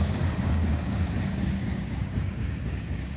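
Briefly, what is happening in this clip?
Freight cars of a long mixed freight train rolling past: a steady, loud rumble of steel wheels on rail.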